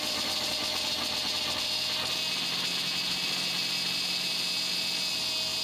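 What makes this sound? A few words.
car engine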